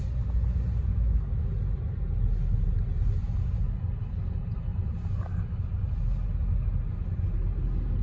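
Steady low rumble of a car driving along a street, heard from inside the cabin: engine and road noise.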